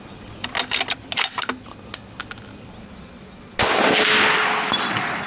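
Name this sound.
rifle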